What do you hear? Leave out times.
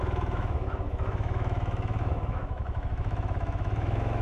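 Royal Enfield Himalayan's single-cylinder motorcycle engine running steadily and loud.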